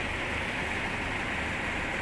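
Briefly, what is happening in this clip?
An engine idling steadily: an even low throb with a steady hiss above it.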